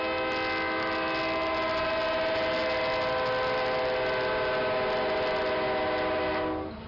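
CSX diesel locomotive's air horn sounding one long blast, a chord of several notes, lasting about six and a half seconds. It starts suddenly and cuts off near the end, leaving the quieter rumble of the passing train.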